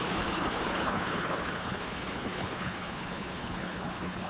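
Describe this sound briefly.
Steam-hauled train rolling slowly past, its wheels clicking over the rail joints under a steady rumble.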